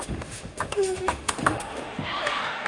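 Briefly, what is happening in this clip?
Table tennis rally: the plastic ball clicks sharply off the rubber bats and the table at a quick, uneven pace.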